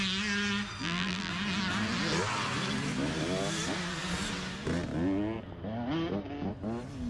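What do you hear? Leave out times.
Dirt bike engines revving hard as riders pass one after another, the pitch repeatedly rising and dropping with throttle and gear changes, several bikes heard at once.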